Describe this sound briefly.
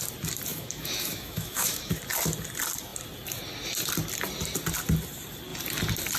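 Hands patting and pressing soft dough on plastic wrap: irregular soft taps and slaps with the light crinkle of the wrap.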